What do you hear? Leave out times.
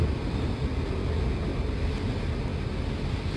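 Steady low rumble of a moving passenger train heard from inside the carriage.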